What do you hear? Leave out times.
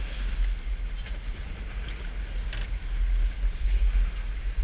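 Center-console fishing boat under way on open sea, its twin Evinrude outboards running: a steady low rumble of motors and hull on the water, with wind buffeting the microphone.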